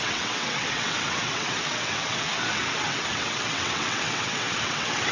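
Waterfall and the water pouring down a sloping weir below it: a steady, even rush of falling water.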